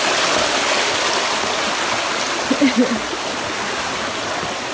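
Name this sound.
stream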